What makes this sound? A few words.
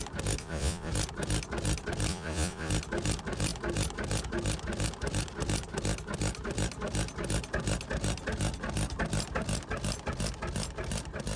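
hot-bulb engine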